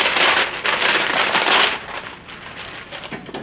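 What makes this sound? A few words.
paper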